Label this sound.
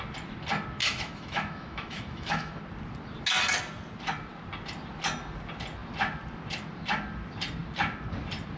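metal clicking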